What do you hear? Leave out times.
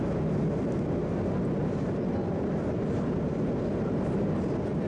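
Steady cabin noise inside a Boeing 777-200 airliner in flight: an even, deep rumble of engines and airflow that holds at a constant level.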